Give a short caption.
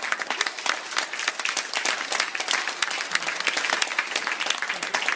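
Audience applauding: many hands clapping densely and without a break.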